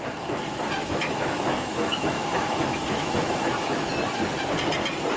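Steam locomotive hissing steadily as it lets off steam, with a few faint clicks.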